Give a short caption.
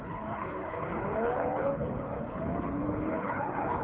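Drift cars' engines revving hard up and down as they slide through the course, with tyres squealing.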